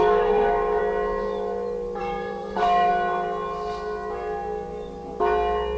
alto, field path, sunday church bells